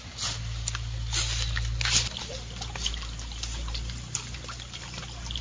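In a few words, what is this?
footsteps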